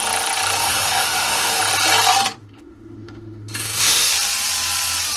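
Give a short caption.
Cordless power ratchet running bolts into an adapter plate on the engine, in two runs.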